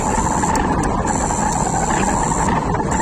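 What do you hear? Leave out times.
E-bike riding along a road: a steady rush of wind and tyre noise with a steady whine from the electric motor. A thin high tone drops out and returns several times.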